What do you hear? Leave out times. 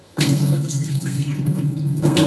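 Water running from a kitchen tap into a cooking pot holding rice for congee.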